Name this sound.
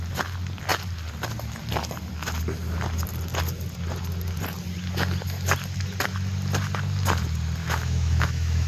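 footsteps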